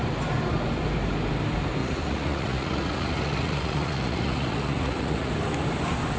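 Steady low rumble of a vehicle engine running, with no distinct events.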